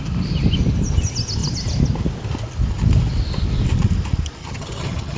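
Hoofbeats of a weanling Quarter Horse colt and a grey horse trotting loose on sand: dull, uneven thuds on the soft footing, which fall quieter about four and a half seconds in. A short run of high chirps sounds between one and two seconds in.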